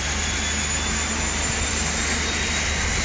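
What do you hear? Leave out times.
Twin Otter seaplane's turboprop engine spooling up.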